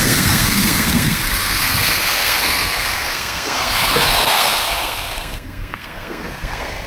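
Water rushing and splashing along the hull of a sailing yacht under sail at about 6 knots, with wind on the microphone. The rush drops abruptly about five and a half seconds in.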